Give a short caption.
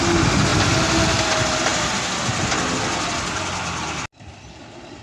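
Diesel engine of a rock-laden tipper lorry running as the lorry moves and manoeuvres over dirt.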